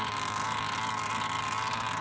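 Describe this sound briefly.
Gas RC boat's two-stroke engine idling steadily at close range.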